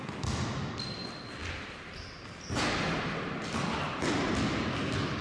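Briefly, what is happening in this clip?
Basketball bouncing and knocking on a sports-hall court during play, many times over, with brief high squeaks and indistinct players' voices ringing in the large hall.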